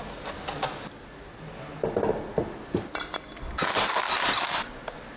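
Light metallic clicks and knocks of a socket and tools on an engine, then about three and a half seconds in roughly a second of a cordless impact wrench hammering as it runs down a cylinder head bolt.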